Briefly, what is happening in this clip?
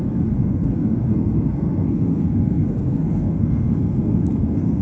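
Jet airliner cabin noise at a window seat beside the engine during descent: a steady, deep rumble of turbofan engine and airflow.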